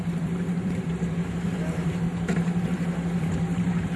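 Outboard motor of a small boat running steadily, a low even drone with sea and wind noise.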